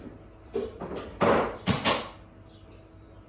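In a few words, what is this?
door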